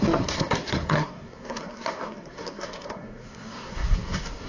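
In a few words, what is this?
scraper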